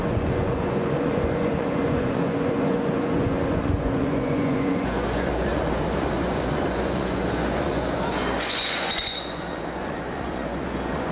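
Steady machinery noise of an offshore drilling rig, with a faint hum running under it. About eight and a half seconds in there is a brief hiss.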